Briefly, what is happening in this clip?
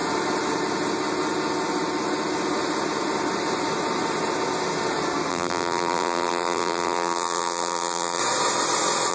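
1999 Pontiac Trans Am's LS1 V8 running on a chassis dyno, naturally aspirated for a baseline run before a supercharger is fitted.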